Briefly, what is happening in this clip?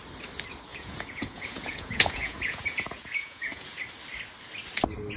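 Leafy forest vegetation rustling.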